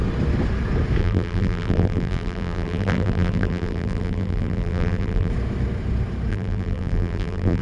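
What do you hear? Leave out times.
A semi truck's diesel engine idles with a steady low rumble.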